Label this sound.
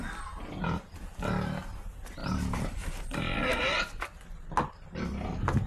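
pig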